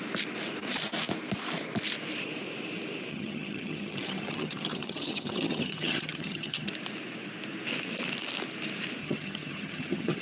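Handling noise close to the microphone: two sharp knocks about a second and a half and two seconds in, then rustling and crinkling, with scattered clicks near the end.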